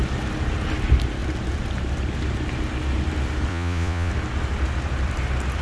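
Steady outdoor background of light rain falling on wet pavement, a soft even hiss over a low rumble. There is one brief tick a little after half a second in.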